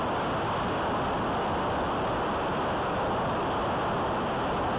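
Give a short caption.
Steady, loud rush of airflow buffeting the microphone of a camera mounted on a radio-controlled model plane in flight: an even hiss with no clear tone.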